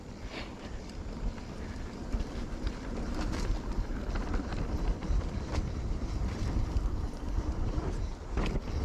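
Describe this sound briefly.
Specialized Stumpjumper Evo Pro mountain bike being ridden fast down a dirt trail: tyres rolling over the ground with a constant rattle and clatter from the bike, and a low rumble.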